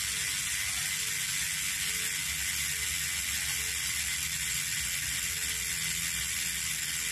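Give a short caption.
Bicycle rear freehub ratcheting as the wheel spins freely, the pawls clicking in a fast buzz that slowly drops in pitch as the wheel slows.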